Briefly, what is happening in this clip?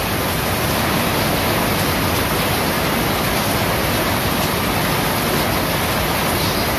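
Steady rain falling on corrugated roofs, an even hiss.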